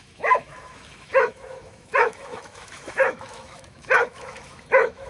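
A dog barking six times at an even pace, about one bark a second.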